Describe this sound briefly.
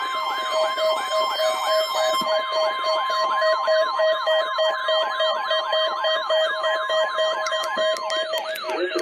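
Several NOAA weather alert radios sounding their alarms at once for a Required Weekly Test.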